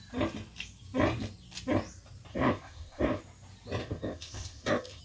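Sow grunting in a steady rhythm, about one short low grunt every two-thirds of a second, while lying in a farrowing crate during farrowing.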